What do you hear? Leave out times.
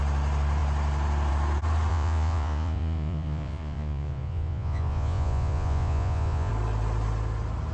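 Gardner 180 six-cylinder diesel engine of a classic Atkinson lorry, heard from inside the cab while driving.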